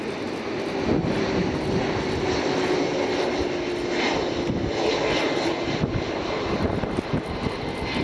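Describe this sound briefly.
Airbus A330-200 on final approach with its gear down, its two General Electric CF6-80E1 turbofans giving a steady, dense jet noise with faint whining tones running through it.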